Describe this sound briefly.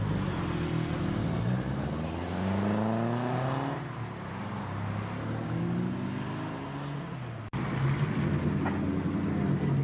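Car engine revving, its pitch climbing and dropping back a few times.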